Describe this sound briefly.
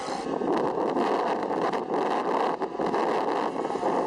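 Several radio-controlled model airplane engines running in flight together, their pitch rising and falling as the planes pass.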